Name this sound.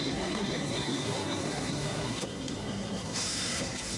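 metro train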